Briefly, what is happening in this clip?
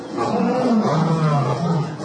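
A lion roaring.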